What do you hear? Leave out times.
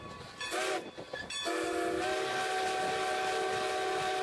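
Steam locomotive's chime whistle blowing the grade-crossing signal: two long blasts, a short one, and a final long one. Before and after the whistle, the train's wheels click rhythmically over the rail joints with a running rumble.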